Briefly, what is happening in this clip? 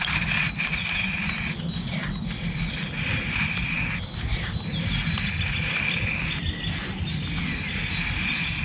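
Bushcraft knife shaving thin curls down a dry wooden stick, one stroke after another, as a feather stick is carved, with birds calling.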